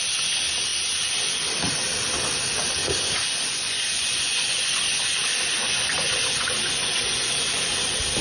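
Bathroom faucet running a thin stream of cool water into a towel-lined sink: a steady hiss, with a few faint knocks as a denture brush and dentures are rinsed under it.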